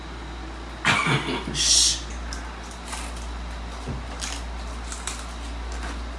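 A short vocal burst from a person at the table, dropping in pitch, followed at once by a sharp breathy hiss. Faint knocks from the table come later.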